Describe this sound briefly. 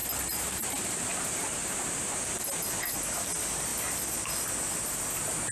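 A steady high drone of insects, with scattered light clicks and taps of a shiba inu's claws and paws on concrete as it walks about.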